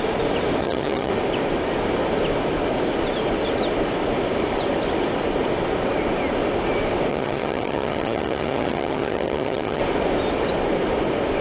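Steady low rumble of outdoor background noise, with faint, scattered bird chirps over it.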